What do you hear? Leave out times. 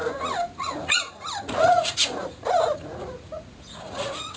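A litter of English bull terrier puppies whining, many short cries gliding up and down and overlapping one another.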